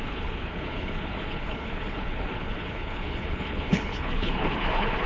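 Steady rumble of a moving vehicle, with a sharp knock about three and a half seconds in followed by a few lighter clicks and rattles.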